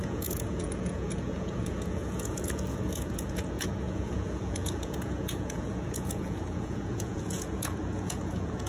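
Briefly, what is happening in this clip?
Scattered light clicks and taps of small metal parts and hand tools being handled, over a steady low background rumble.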